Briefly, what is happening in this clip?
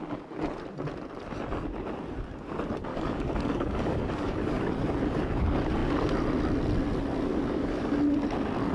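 Studded fat-bike tires rolling over packed snow, a continuous rough rolling noise mixed with wind buffeting the camera's microphone.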